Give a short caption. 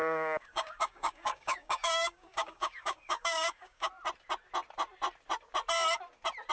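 Sheep bleating, two long wavering bleats.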